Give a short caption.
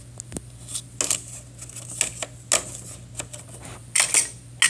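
Small plastic toys and a plastic toy box being handled and set down.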